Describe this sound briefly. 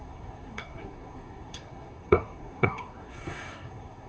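Metal spoon clinking against a ceramic bowl several times as mushrooms are scooped from broth. The clinks ring briefly.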